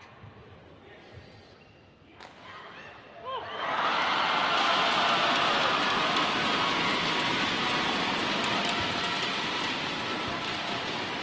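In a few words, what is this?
crowd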